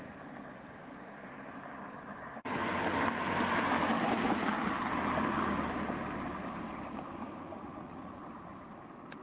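A Ferrari 488's engine fading as the car drives away. After a sudden cut, a Škoda Octavia's engine and tyre noise come in loud, peak a second or two later, and slowly fade as it pulls away.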